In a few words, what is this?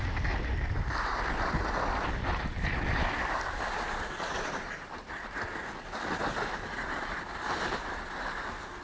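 skiing wind noise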